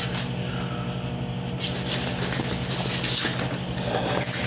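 Fabric wrist blood-pressure cuff being wrapped round the wrist and its Velcro strap pressed shut: a series of short, raspy rustles, most of them in the second half.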